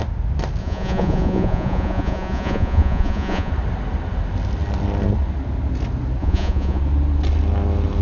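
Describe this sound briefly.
High-voltage arc from a 1000-watt microwave oven transformer, current-limited by a series microwave capacitor, burning across a circuit board. It makes a steady mains buzz with irregular crackling snaps, and the buzz grows stronger and more tonal in stretches.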